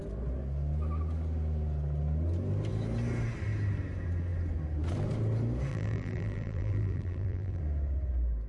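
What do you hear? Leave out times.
Turbocharged 2.0-litre Renault F4R four-cylinder engine in a Renault 19, heard from inside the cabin.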